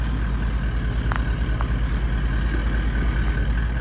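Four-wheel-drive ute towing a caravan slowly across grass, its engine running low and steady. There is a sharp click just after four seconds in.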